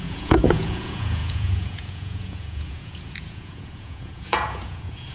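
A sharp clink of kitchenware about half a second in, with a quick smaller one right after, then a softer knock and a click near the end: a stainless steel bowl knocking against the rim of a glass mixing bowl while a batter-like mixture is poured out of it onto flour.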